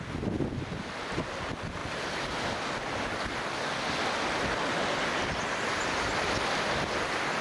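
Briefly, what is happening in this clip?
Wind buffeting the camera microphone over small waves washing on a sandy lake shore.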